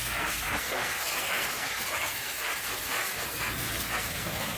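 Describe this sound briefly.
Hot-water pressure-washer lance spraying a jet against the sheet-metal panels of a box truck's body: a steady hiss of water.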